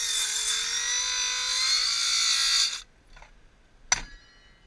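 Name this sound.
power saw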